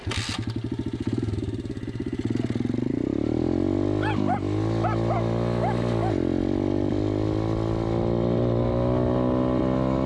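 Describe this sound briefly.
KXD 612 Pro pit bike engine running.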